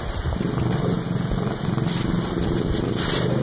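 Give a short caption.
Domestic tabby cat purring steadily while its belly is stroked, a low continuous rumble, with faint rustling of fur and handling on the microphone.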